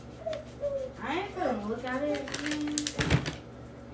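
Indistinct talking voices, then one loud, sharp knock with a low thud a little after three seconds in.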